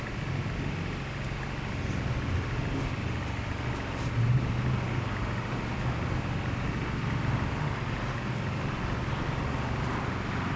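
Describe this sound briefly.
Road and traffic noise heard from inside a Tesla Model 3's cabin, with no engine note.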